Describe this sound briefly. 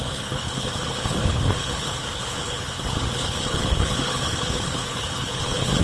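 Motorstar Easyride 150N motorcycle running at a steady highway cruise of about 100 km/h.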